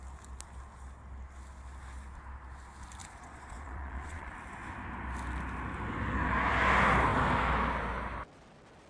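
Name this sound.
motorcycle engine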